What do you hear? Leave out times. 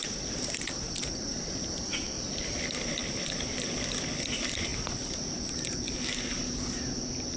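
Insects calling in a steady high-pitched drone.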